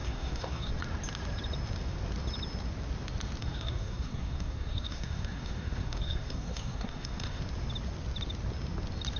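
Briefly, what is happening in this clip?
Layered fantasy ambience soundscape: a steady low rumble under scattered high, chime-like tinkles and light clicks.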